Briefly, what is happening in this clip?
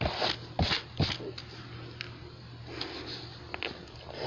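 Pencil scratching on lined notebook paper in short strokes, close to the microphone.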